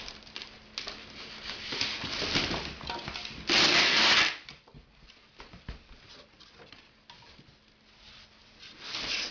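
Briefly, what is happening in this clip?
Packing material and a cardboard box being handled: crackling, crumpling and rustling as the wrapping is pulled out, in irregular bursts.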